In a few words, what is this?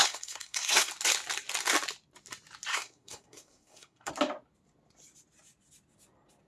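booster pack wrapper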